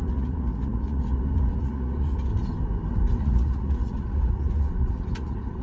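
Cabin noise of a Boeing 737 MAX 8 taxiing: a steady rumble from the tyres rolling over the taxiway and the CFM LEAP-1B engines at taxi power, with a steady hum under it. One sharp click near the end.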